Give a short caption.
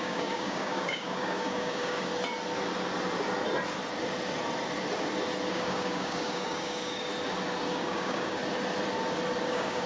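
Lathe running while a hand-held cutting tool shaves a metal pressure cooker body turning on its mandrel: a steady scraping and hissing noise over a steady motor hum, with a few light knocks.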